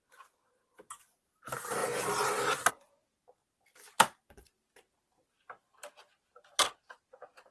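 Fiskars sliding paper trimmer cutting through a paper collage board: the blade carriage runs along the rail for about a second, followed by two sharp clacks and light paper handling.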